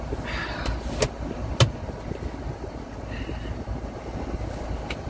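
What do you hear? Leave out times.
Steady low rumble inside a car's cabin.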